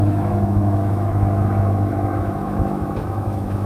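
Flying boat's engine running in flight: a steady low hum with a clear pitch that slowly fades as the plane moves away.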